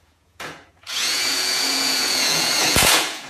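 Hilti SID 4 cordless brushless impact driver sinking a 13 mm pan-head self-drilling screw into steel stud framing: a steady high motor whine of about two seconds, ending in a short, louder burst as the screw drives home.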